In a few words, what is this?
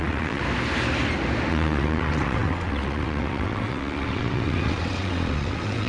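traffic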